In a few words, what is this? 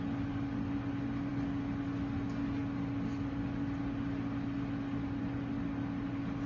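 appliance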